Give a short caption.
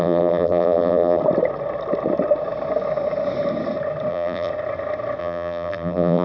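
Underwater sound of a scuba diver breathing, heard through the camera housing.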